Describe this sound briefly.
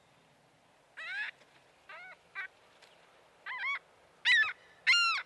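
Laughing gull calling.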